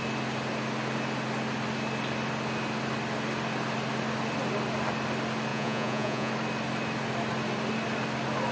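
Heavy rain falling steadily, an even hiss, with a steady low mechanical hum underneath.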